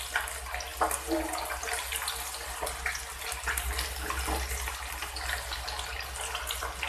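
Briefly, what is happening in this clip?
Potato sticks deep-frying in hot oil in a wok: a steady sizzle full of small crackles and pops. It is broken by a few sharp clinks of a metal slotted spoon against the wok.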